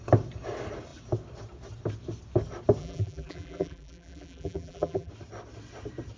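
Fingers kneading a sticky baby-powder-and-hand-lotion slime dough in a small glass bowl: soft rubbing and squishing with scattered small clicks and taps.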